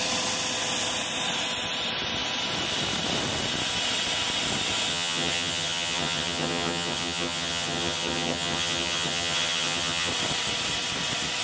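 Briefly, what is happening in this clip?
A small gas turbine engine running with a steady high-pitched whine over a broad rushing noise.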